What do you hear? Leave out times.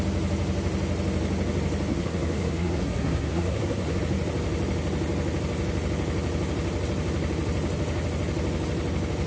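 Consul 13 kg top-load washing machine (CWE13AB) in its spin cycle, the wash basket spinning at speed with a steady low motor hum and whir.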